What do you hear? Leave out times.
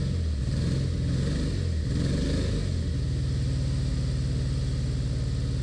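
Volkswagen Fusca's air-cooled flat-four engine on twin carburetors, running on alcohol, idling steadily.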